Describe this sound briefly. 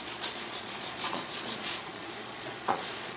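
Bread knife sawing through the crust of a sourdough loaf on a wooden board, its crust baked dark and crisp.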